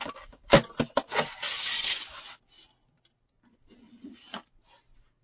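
Snap-off utility knife blade cutting through foam board: a rough scraping broken by a run of sharp clicks and snaps about half a second in, then quieter handling sounds with a single click.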